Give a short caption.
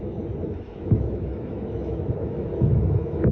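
R160B subway car running between stations, heard from aboard: a steady rumble of wheels on rails with a droning hum and a few sharp clicks.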